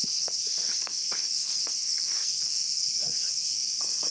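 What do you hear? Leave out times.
Loud, steady high-pitched chorus of summer insects, with scattered footsteps and light knocks of camp gear being handled.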